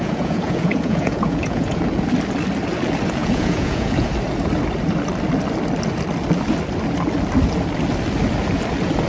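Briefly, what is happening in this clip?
Hose-fed Naturehike gas canister stove burning steadily under an aluminium pot, heating water for a meal pouch, with a low, even rush throughout.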